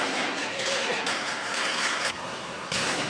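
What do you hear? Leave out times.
Steel sheep-handling gates and panels clanging and rattling as they are moved and set up.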